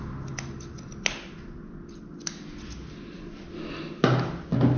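Grooming scissors snipping matted hair around a small dog's face: scattered sharp snips, a few at a time, then two louder short knocks near the end.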